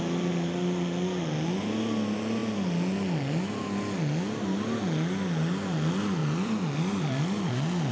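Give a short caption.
Light pro stock pulling tractor's turbocharged 466-cubic-inch diesel under full load pulling the sled. Its revs climb at the launch along with a high turbo whistle.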